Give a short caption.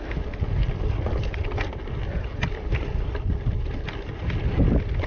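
Gravel bike on 700x38c tyres riding over rough ground: a steady rumble with many small clicks and knocks from the tyres and frame, and wind buffeting the microphone.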